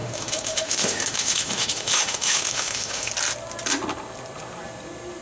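Crinkling and rustling of a pack of trading cards being torn open and handled, lasting about three seconds, then a single sharp tap about three and a half seconds in.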